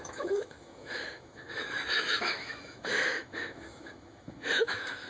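Recorded coyote pup whimpering cries played through a small phone speaker, coming in short bursts about once a second, the loudest one sharp and about four and a half seconds in.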